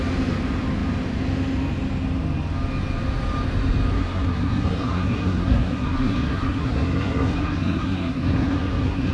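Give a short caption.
John Deere 350D LC excavator's diesel engine running steadily as the machine swings and digs into a pile of broken asphalt, with a few clunks of asphalt chunks in the bucket.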